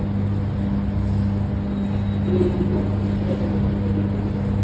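Steady low hum with a faint rumble beneath it, unchanging throughout.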